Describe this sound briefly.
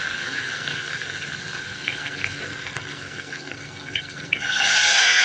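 Ghevar batter sizzling and frothing in hot fat in a deep pot. The sizzle slowly dies down.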